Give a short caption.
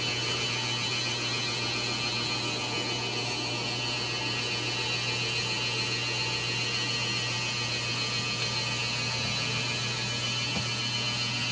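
Steady electrical hum with a thin high-pitched whine over it, unchanging.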